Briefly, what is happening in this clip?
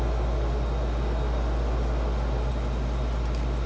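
Steady low hum and hiss of background noise.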